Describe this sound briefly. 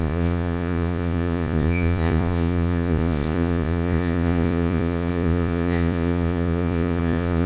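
Interior running noise of a Seoul Metro Series 4000 electric train with a refitted inverter: steady wheel-and-rail rumble under a faint motor whine, with scattered short clicks and squeaks from the wheels.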